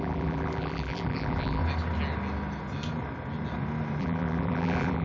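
Trackside ambience: a low, steady mechanical hum that shifts in pitch a couple of times, with faint distant voices.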